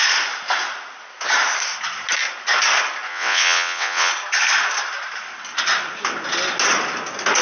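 Footsteps on the steel walkway of a railroad trestle, a scuffing, scraping step every half second to second.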